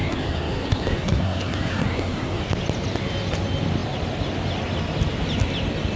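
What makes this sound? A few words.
birds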